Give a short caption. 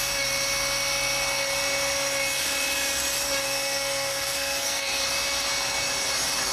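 Align T-Rex 250 electric RC helicopter running steadily in flight: the high whine of its brushless motor and drive gears with the rotor buzz, holding an even pitch.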